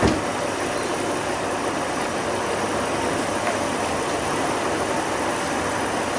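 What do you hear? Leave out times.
Lancia car engine idling steadily while running during a fuel-line cleaning, with cleaner fed in through a hose connected to the fuel line.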